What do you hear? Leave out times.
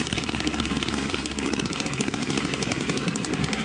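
Two-stroke chainsaw (a 381 build) idling steadily while its carburetor mixture screw is being turned for tuning.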